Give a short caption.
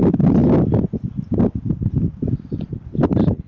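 Wind buffeting the camera microphone in loud, low, rumbling gusts while the camera is walked along.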